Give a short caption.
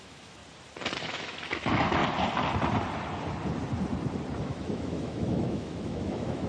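Thunderstorm.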